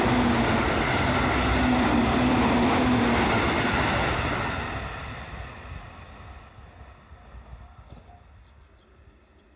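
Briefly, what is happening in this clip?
JR Central electric multiple unit passing a level crossing.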